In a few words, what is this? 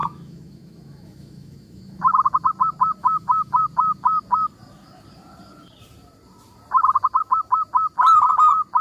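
zebra dove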